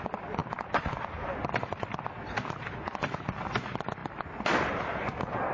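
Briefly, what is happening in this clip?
Heavy gunfire in a battle: many sharp, overlapping shots in rapid, irregular succession.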